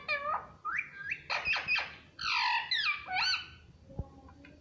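Indian ringneck parakeet chattering and squawking in a run of short, gliding calls, loudest about two and a half seconds in. A single thump follows, then a row of faint, quick clicks.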